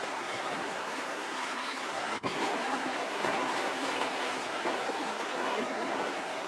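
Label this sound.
stream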